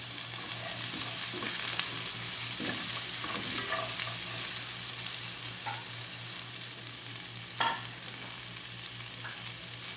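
Fresh green beans frying with sliced onion and garlic in hot olive oil in a pot, a steady sizzle just after the beans go in. There is a single sharp click about seven and a half seconds in.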